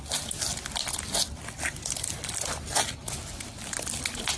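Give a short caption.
Hands squeezing and pressing slime packed with clear plastic beads, giving dense crunchy crackling and popping clicks.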